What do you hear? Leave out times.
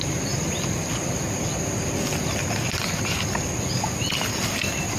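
Someone eating from a food wrap: a few soft, sharp clicks and rustles of a spoon and the wrapping, over a steady low outdoor rumble.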